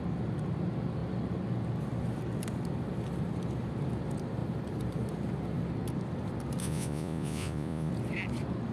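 Steady low rumble of harbour ambience: wind and water along the seawall with distant ship and tug engines. A few faint clicks come in the second half, and a brief high chirp near the end.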